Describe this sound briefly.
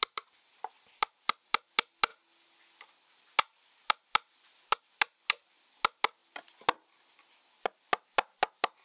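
Chisel cutting into a round wooden board being carved into a lid.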